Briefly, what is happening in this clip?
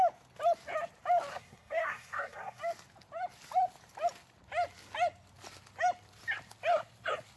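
A brace of beagles giving tongue on a rabbit's scent trail.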